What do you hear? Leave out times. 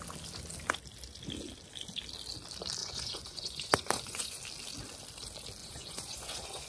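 Burgers frying in bacon grease: a steady sizzle with scattered sharp pops.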